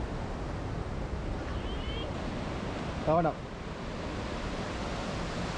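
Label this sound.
waterfall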